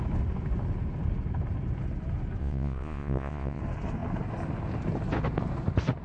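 Car driving slowly on a dirt road, heard from inside the cabin: a steady low rumble of tyres and engine, with a few sharp knocks near the end.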